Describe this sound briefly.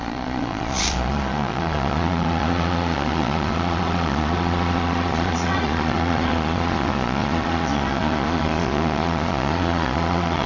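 Diesel railcar engine revving up as the car pulls away, heard from inside the car.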